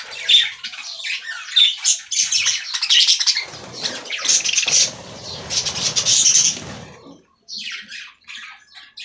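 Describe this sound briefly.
A flock of budgerigars chattering in quick, high chirps and squawks, with a couple of brief pauses.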